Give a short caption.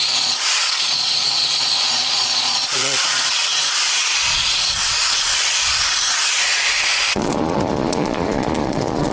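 Electric angle grinder grinding the steel of a leaf-spring cleaver blade, a continuous harsh grinding with a whine that wavers in pitch as the disc bears on the metal.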